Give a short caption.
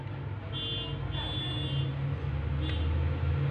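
Road traffic: a steady low rumble with several stretches of high-pitched tones.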